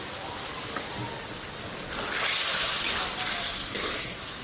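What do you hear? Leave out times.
Split chickpeas (chana dal) going into a hot iron karahi of spiced onion masala.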